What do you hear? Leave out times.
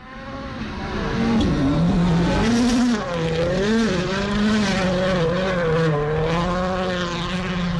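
Rally cars' turbocharged four-cylinder engines at full throttle on a gravel stage, the engine note climbing and dropping again and again through gear changes as the cars pass.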